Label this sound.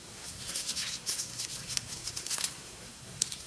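sweet wrapper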